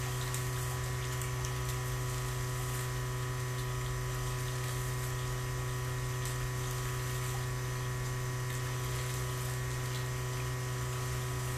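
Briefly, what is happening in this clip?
Steady electrical hum: a strong low drone with several fainter higher tones, unchanging throughout, over a faint even hiss of water.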